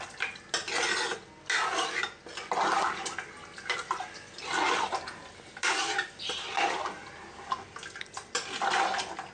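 Metal ladle stirring curry in a pressure cooker pot, scraping and clinking against the metal sides in repeated strokes about once a second.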